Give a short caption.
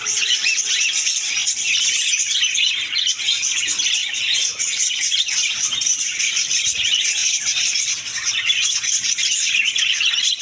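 A flock of caged budgerigars chattering, with many quick warbling chirps overlapping in a dense, unbroken chorus.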